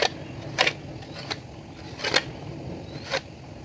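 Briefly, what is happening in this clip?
Steel plastering trowels scraping and slapping wet cement render on a brick wall.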